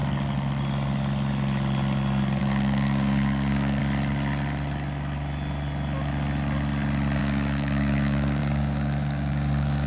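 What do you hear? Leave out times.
Farmtrac tractor's diesel engine running steadily while hauling a heavily loaded sugarcane trolley, its low engine note holding even throughout.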